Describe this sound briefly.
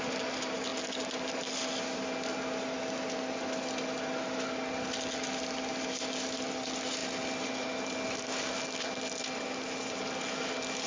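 Plastic packing stretch film crinkling and crackling now and then as it is wound by hand around a stainless steel pipe, over a steady hum.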